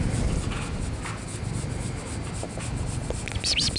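Fingers scratching a cat's fur, faint soft rubbing at first. Near the end it turns into a quicker, louder run of scratchy strokes.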